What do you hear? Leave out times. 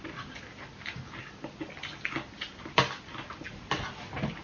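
Metal spoons and forks clinking and scraping on dinner plates.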